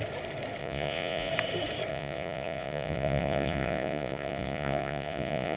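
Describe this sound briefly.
Scuba regulator breathing underwater.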